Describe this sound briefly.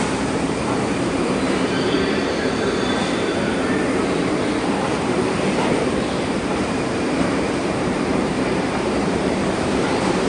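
R62A subway train rolling along a station platform: a continuous rumble of steel wheels on rail.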